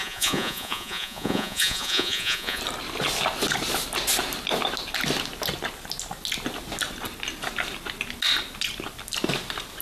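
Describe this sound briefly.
A person chewing and smacking their lips while eating soft stuffed vegetables (Iraqi dolma), with wet mouth clicks throughout and a few sharper, louder smacks.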